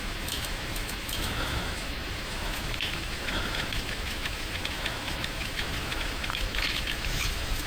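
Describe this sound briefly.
Scattered, irregular clicks of a computer mouse and keyboard used to work a 3D modelling program, over a faint steady background hiss.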